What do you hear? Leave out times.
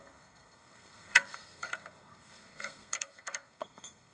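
Light metallic clicks and clinks from hands working the cast aluminium impeller onto the shaft of a small water pump.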